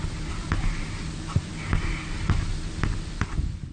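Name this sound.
clicks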